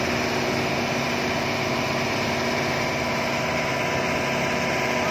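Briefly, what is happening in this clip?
Hitachi excavator's diesel engine running steadily.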